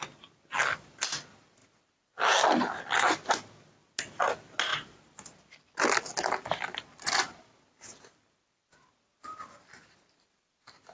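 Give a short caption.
Disposable gloves being pulled onto the hands and worked over the fingers.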